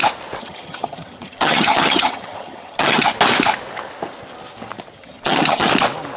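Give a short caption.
Pistol shots fired in quick pairs.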